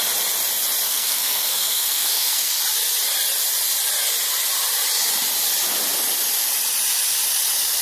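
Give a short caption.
Plasma torch of a portable CNC cutting machine cutting steel plate: a steady, loud hiss from the arc and air jet.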